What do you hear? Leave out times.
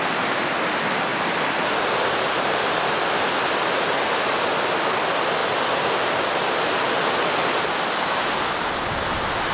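Rushing river water, an even steady hiss, with a low rumble of wind on the microphone at times.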